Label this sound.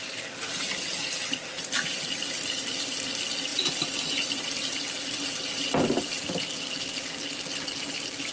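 kitchen tap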